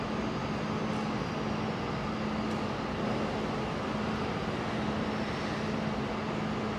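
Steady machinery hum: a constant noisy drone of fans and motors with a steady low tone underneath.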